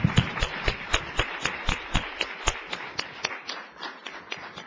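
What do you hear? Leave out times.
Audience applauding, starting at once.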